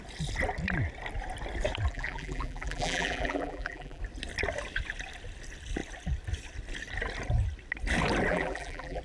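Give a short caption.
Water gurgling, sloshing and splashing, heard partly underwater.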